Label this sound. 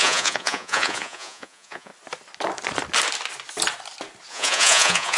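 plastic bag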